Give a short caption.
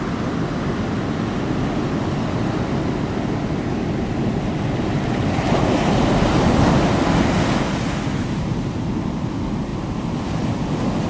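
Steady rush of ocean surf.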